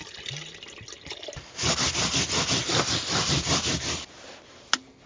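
Water trickling from an insulated flask into a small plastic kettle. Then, for a couple of seconds, a paper towel is rubbed back and forth in quick strokes, mopping spilt water off a chequer-plate floor mat. A single sharp click comes near the end.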